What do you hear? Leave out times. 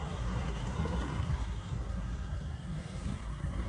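Small motor scooter engine running as the scooter rides across grass.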